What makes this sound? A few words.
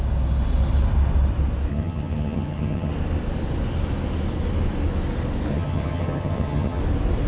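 ambient noise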